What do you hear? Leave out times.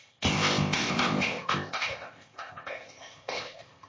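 Railway level-crossing boom barriers coming down.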